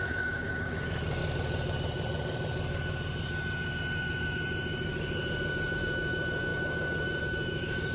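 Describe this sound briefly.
Remanufactured 2006 Cummins ISB 5.9L common-rail six-cylinder diesel running steadily on a test run, with a constant high-pitched whine over the engine sound.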